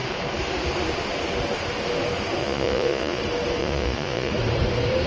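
Avanti West Coast Class 390 Pendolino electric train moving along the platform and away, a steady running rumble of wheels and motors. A faint whine runs through it and rises slightly in pitch near the end.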